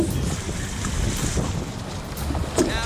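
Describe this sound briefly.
Wind buffeting the microphone over water rushing and slapping along a sailing Hobie catamaran's hulls, a steady low noise.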